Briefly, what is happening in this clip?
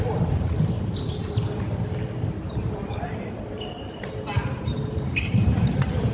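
Indoor sports-hall sound from badminton: sports shoes squeaking on a wooden court floor and footsteps.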